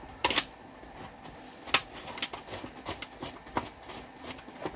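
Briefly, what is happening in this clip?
Irregular small clicks and taps of screws and a metal wire fan guard being handled and finger-tightened onto a Noctua fan's plastic frame.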